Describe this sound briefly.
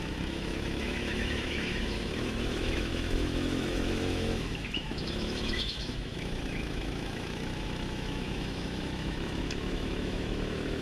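Go-kart engine heard from the driver's seat, running hard and revving up and down as the kart accelerates out of corners and lifts off into them.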